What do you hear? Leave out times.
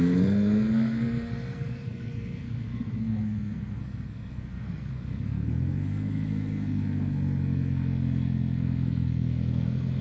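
Classic and sports cars driving past one after another, their engines revving as they pull away.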